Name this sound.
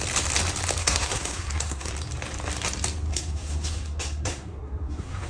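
plastic bag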